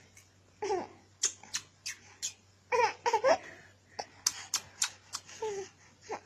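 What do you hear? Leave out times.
A baby giving short, high-pitched babbling squeals and coos, with many small sharp clicks in between.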